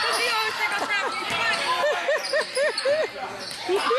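Basketball shoes squeaking on the gym's court floor as the players run and cut, a quick string of short, high squeaks that comes thickest in the second half.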